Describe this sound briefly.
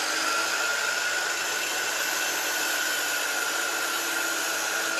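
DeWalt sliding compound miter saw switched on.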